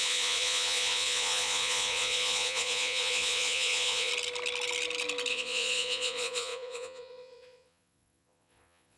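Small electric motor under a glass preserving jar spinning the water into a vortex: a steady whir with a swirling, hissing water sound. It fades quickly and stops about seven and a half seconds in. Its run time is set by how loud the triggering scream was.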